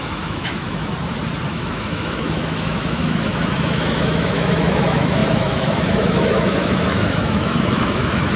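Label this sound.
ambient noise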